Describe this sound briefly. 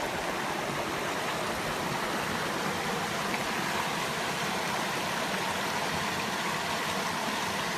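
Small rocky river rushing steadily over a riffle of stones, a constant splashing rush of white water.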